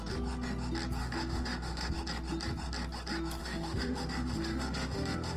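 Jeweller's saw cutting through a tight coil of copper wire, rasping in quick, even back-and-forth strokes.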